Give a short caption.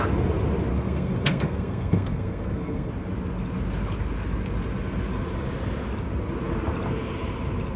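Bombardier Flexity Berlin tram heard from inside, running with rumbling noise and scattered sharp clicks and knocks.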